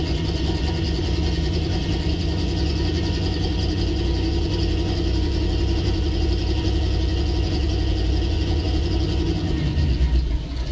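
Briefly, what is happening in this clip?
Old Ford pickup's engine idling on a cold start, smoking from the exhaust.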